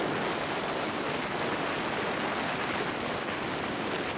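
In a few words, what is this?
car road noise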